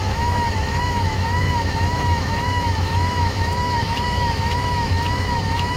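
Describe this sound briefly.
Homemade dough maker's car wiper motor running under load while its beaters knead dough in a steel bowl.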